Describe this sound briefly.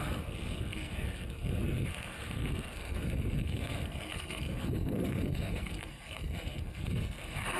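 Rumble of a 2003 Intense Tracer mountain bike's tyres rolling over a dirt trail, mixed with wind buffeting a helmet-mounted camera's microphone, rising and falling as the bike moves.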